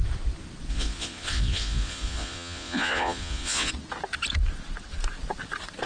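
Hands handling things: scattered light clicks, taps and crisp rustles, busiest about two and a half seconds in, as halved banana flower pieces are set into a pan, over a low rumble.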